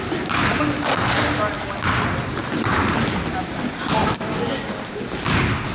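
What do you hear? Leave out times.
A basketball bouncing on a hardwood gym floor again and again, with voices and short high squeaks echoing in a large gym.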